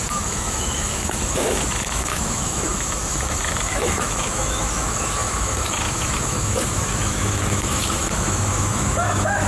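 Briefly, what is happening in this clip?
A steady high-pitched insect chorus.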